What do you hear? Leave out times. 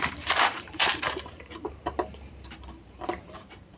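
Plastic yogurt-cup packaging crinkling and tearing in scattered bursts as the cup is handled and its clear plastic lid is pulled off, with a few soft knocks of handling.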